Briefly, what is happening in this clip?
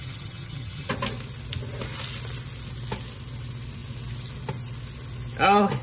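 Patties and buttered bun halves sizzling steadily in a frying pan. A metal spatula scrapes and knocks against the pan now and then as the sandwiches are flipped.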